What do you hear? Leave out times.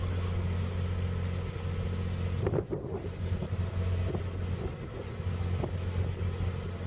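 Narrowboat's inboard engine running steadily at low speed: a constant low drone, heard from on board.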